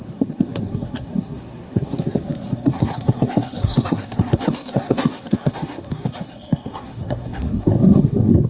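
Hoofbeats of a cantering horse on a sand arena surface, a regular run of dull strikes that grows louder as the horse comes close. Near the end a louder, more continuous noise takes over.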